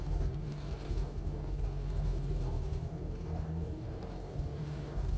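UAZ 469 off-road vehicle driving, a loud, steady engine-and-drivetrain rumble heavy in the low end.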